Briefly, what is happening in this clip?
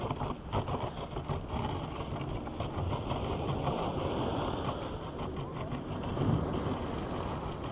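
Wind noise on a camera microphone left on a snowy slope.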